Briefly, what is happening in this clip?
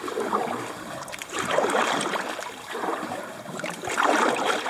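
Paddle strokes in calm canal water from an Old Town Saranac 146 canoe under way.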